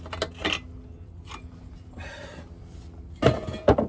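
Metal hand tools clinking against the transmission and car underbody: light clicks at first, then two loud metallic clanks near the end.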